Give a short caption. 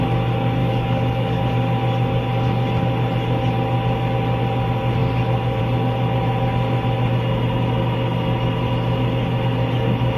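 Egg incubator's fan and motor running with a steady low hum.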